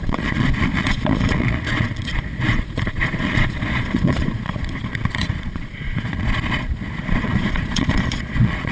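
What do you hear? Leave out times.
Climbing boots crunching and scraping step by step on loose volcanic rock and scree, with irregular sharp clicks and knocks of rope and climbing gear, over a low rumble of wind on the microphone.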